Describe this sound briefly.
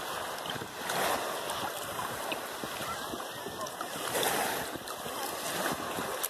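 Shallow sea water washing and lapping, with wind buffeting the microphone.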